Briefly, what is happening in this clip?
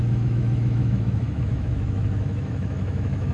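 2010 Mercedes E550 coupe's 5.5-litre V8 idling through a resonator-delete H-pipe exhaust after a cold start, a steady deep drone.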